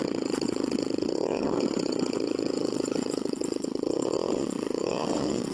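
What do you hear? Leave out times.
Electric motor and propeller of an RC model plane buzzing steadily, with several brief surges of throttle.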